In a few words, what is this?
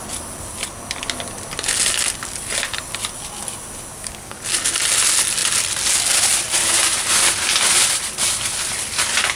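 plastic bag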